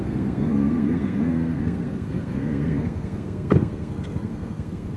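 An engine running, its pitch wavering quickly up and down for about three seconds, then a single sharp knock a little past the middle.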